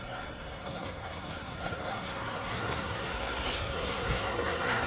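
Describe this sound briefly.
Electric motor and gear whine of scale RC crawler trucks driving over gravel, with tyres crunching.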